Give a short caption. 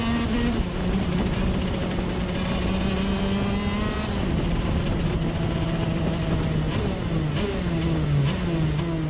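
TM KZ10B 125 cc two-stroke shifter kart engine heard onboard at race speed, its revs rising and falling through the corners.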